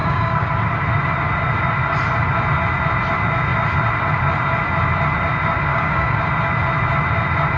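Model diesel locomotive running slowly on its track: a steady hum with several steady tones over a low rumble.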